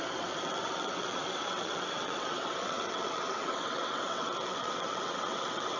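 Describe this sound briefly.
A 500,000 BTU high-velocity forced-air propane forge burner running at full blast. Its flame and air jet make a loud, steady rushing roar that stays even throughout.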